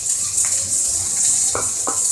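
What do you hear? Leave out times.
Shredded cabbage, onion and bell pepper strips sizzling in hot oil in a pan over high heat, with short clicks and scrapes of a spatula against the pan as they are stirred.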